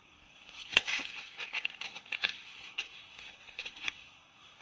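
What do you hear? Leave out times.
Bald eagle moving on its stick nest.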